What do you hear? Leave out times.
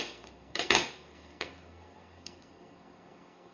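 Packing tape on a cardboard box being slit and torn open.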